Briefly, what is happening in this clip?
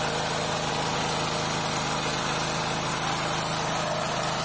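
Small single-cylinder stationary engine running steadily under load, driving a grinder that is milling black soldier fly maggots into paste.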